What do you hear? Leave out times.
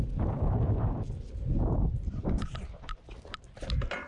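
A dog making short vocal sounds over an uneven low rumble with scattered sharp clicks.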